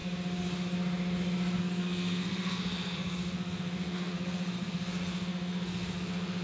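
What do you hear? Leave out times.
Automatic tunnel car wash running: a steady machine hum from the wash equipment over the hiss of water spraying onto the car.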